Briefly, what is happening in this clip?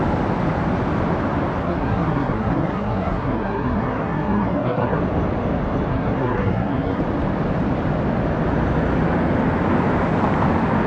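Jet airliner engine noise: a steady, even roar without distinct tones that holds its level throughout.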